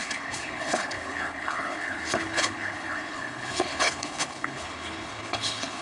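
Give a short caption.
Kitchen knife slicing a raw carrot on a round wooden chopping block: sharp knocks of the blade striking the wood.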